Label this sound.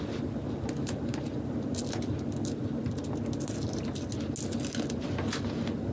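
shrimp peeling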